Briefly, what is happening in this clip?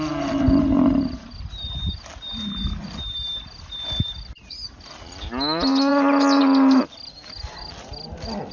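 Cattle mooing.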